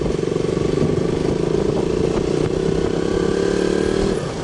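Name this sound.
motorcycle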